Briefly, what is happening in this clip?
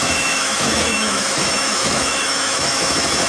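Electric hand mixer running, its twin wire beaters whipping thick banana cake batter in a stainless steel bowl.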